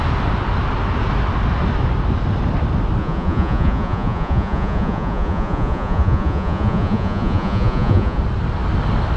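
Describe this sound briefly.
Steady road noise from a car driving on city roads: tyre and wind noise over a constant low rumble.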